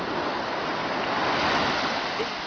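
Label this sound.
ocean waves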